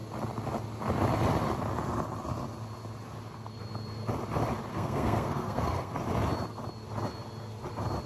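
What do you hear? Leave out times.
Vacuum cleaner running, its hose nozzle sucking up a heap of metallic foil confetti from a shag rug: a steady high motor whine under the rushing noise of the flakes pulled up the hose, swelling and easing as the nozzle pushes into the pile.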